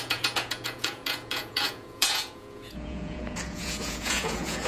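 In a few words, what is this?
welding arc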